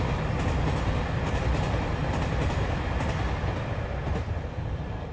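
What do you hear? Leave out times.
Multi-car diesel express train passing at speed, its wheels clicking rapidly over the rail joints.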